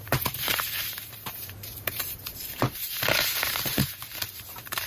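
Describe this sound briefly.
Blocks of baking soda being crushed and crumbled between the fingers: continuous crisp crunching and crackling.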